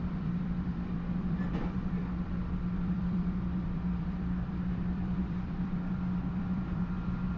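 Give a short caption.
Running sound inside a JR 311 series electric train, motor car KuMoHa 311-2, which has DC traction motors under field-added excitation control. The train runs at a steady speed: a steady low motor and gear hum over the rumble of wheels on rail.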